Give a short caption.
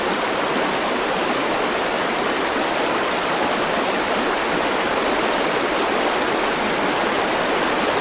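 River water rushing over rocks, a steady noise that grows gradually louder.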